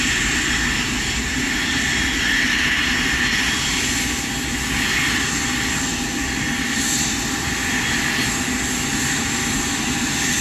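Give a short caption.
Jet aircraft engines running steadily at low power: a high steady whine of several tones over a broad rush, with a low rumble beneath.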